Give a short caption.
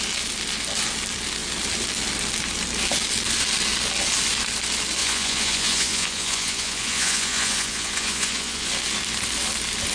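Veggie chicken patties, spinach and red onion sizzling steadily in a nonstick frying pan while being stirred and turned.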